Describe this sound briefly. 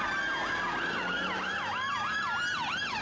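Several police sirens sounding at once from a convoy of British police cars. A slow rising-and-falling wail overlaps with quicker yelp sweeps.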